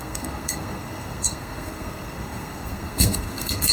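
Small metal clicks of a steel punch working in the back of an Archon Type B pistol slide to push out the spring-loaded extractor parts: a few faint ticks, then a quick cluster of louder clicks near the end as the parts come free.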